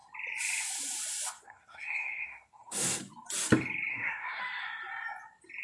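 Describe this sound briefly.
Airbrush spraying red paint in two short hissing blasts of air.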